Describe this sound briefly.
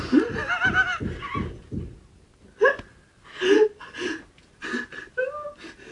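A person laughing in short, breathy bursts, close to the microphone, with a few stray vocal sounds in between.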